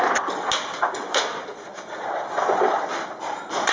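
Paintball markers firing a few scattered shots, heard as sharp pops over a rough background noise, the loudest shortly before the end.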